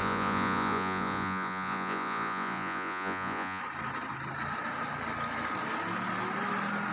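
Backhoe loader's diesel engine running while its front bucket scoops oil palm fruit bunches; the engine speed dips a little under one and a half seconds in and rises again near the end.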